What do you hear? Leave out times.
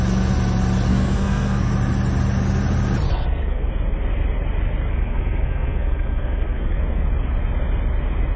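Amphibious vehicle's engine running steadily as it drives through floodwater.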